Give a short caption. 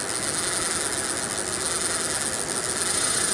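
Outdoor riverside ambience.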